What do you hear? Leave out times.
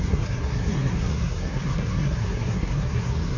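Steady, heavy rumble of wind and tyre noise inside the cabin of a Rimac Nevera electric hypercar at over 250 km/h, mostly deep, with no engine note.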